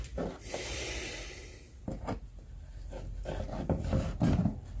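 Light handling noises: a brief rubbing hiss about a second in, then a string of small clicks and knocks, the loudest a sharp knock near the end.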